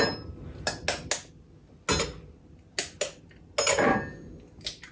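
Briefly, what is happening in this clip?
Kitchen bowls and utensils knocking and clinking.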